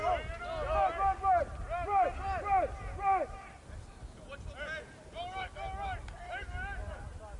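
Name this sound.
human voice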